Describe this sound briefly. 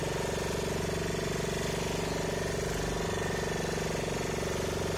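Motor of a fibre fishing boat running steadily under way, a loud continuous chugging drone.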